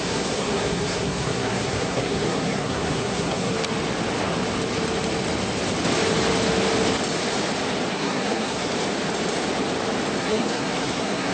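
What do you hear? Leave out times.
Construction-waste recycling plant machinery (shredding and pelletizing line) running: a steady, loud mechanical noise with a constant hum.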